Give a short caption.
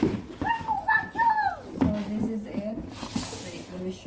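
Mostly voices of a woman and children, with a couple of sharp knocks from a large cardboard box being moved about.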